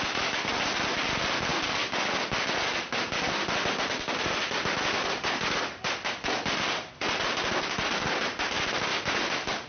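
Strings of firecrackers going off in a loud, rapid, continuous crackle of bangs, with only brief lulls.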